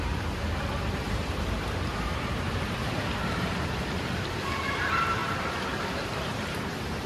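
Steady rushing and hissing of running water on a pool waterslide, even and rain-like.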